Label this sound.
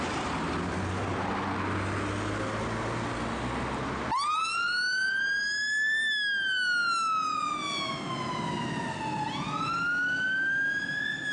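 siren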